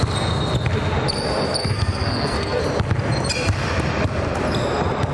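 A basketball bouncing and being passed on a hardwood court, with repeated sharp thuds and brief high-pitched squeaks of sneakers on the floor.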